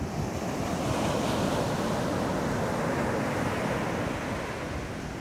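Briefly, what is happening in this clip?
Small ocean waves breaking and washing up a sandy beach, the surf rising and falling in about three slow swells.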